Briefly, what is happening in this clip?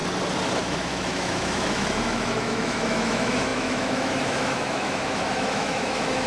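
Backhoe loader's diesel engine running, its pitch stepping up and down repeatedly as the engine speed changes while it works.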